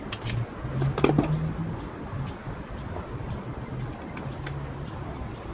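Light plastic clicks and taps as an Isuzu D-Max's electric-window switch panel and door trim are handled and fitted back into the door: about half a dozen sharp ticks spread irregularly over a few seconds.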